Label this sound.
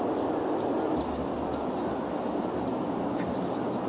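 ambience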